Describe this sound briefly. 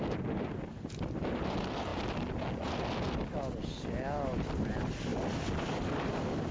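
Strong wind buffeting the microphone in a steady rumble, with waves breaking on a pebble beach underneath.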